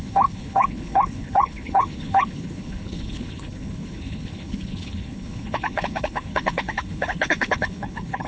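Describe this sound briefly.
White-breasted waterhen calls.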